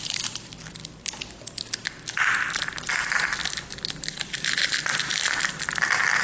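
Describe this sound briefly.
Clear plastic sweet wrapper crinkling and crackling as fingers handle it, with dense crackly rustling throughout.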